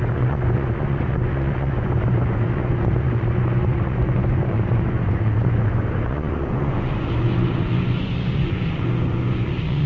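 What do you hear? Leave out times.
Yamaha WaveRunner VX Deluxe personal watercraft running at speed, its engine giving a steady, loud drone with the hiss of water spray.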